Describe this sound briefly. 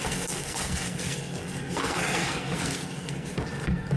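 Gloved hands handling and opening a box of 2021 Panini XR football trading cards: a run of clicks, taps and crinkling of cardboard and plastic wrapper.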